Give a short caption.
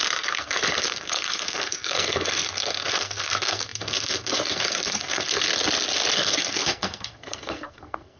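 Clear cellophane wrapping being torn and peeled off a perfume box, crinkling and crackling with many sharp cracks.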